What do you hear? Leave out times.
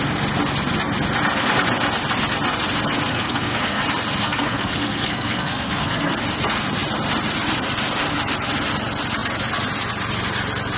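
Combined corn husk peeler and thresher running under load, its drum stripping husks and shelling kernels from the cobs fed into it. The noise is loud, dense and steady throughout.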